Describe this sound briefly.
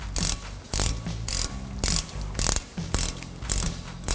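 Hand ratchet fitted with a 7 mm Allen bit backing out a brake caliper slide bolt.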